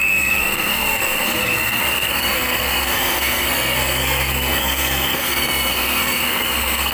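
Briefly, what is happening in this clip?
Miyako electric hand mixer running, its beaters churning crumbly cookie dough of flour, butter and milk powder.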